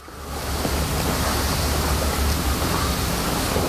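A single sharp knock as the camera is set down on the mat, then a steady low rumble and hiss of room noise.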